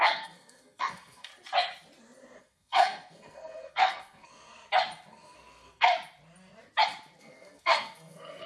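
A dog barking in play, about nine short, sharp barks spaced roughly a second apart.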